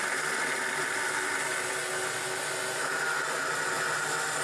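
Cooling fans of a Check Point UTM-1 570 appliance running with a loud, steady whir and hum, growing slightly louder about three seconds in. The noise comes mainly from the faulty rear case fan, with the CPU fan also failing.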